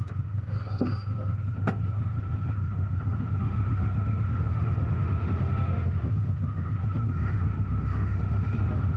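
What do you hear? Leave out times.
Hindustan Ambassador taxi under way, heard from inside the cabin.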